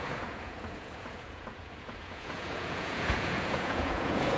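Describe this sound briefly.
Sea waves breaking and washing up the beach, in repeated surges.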